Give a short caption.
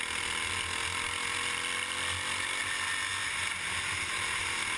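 Racing kart engine at speed, heard from a camera mounted on the kart: loud and steady.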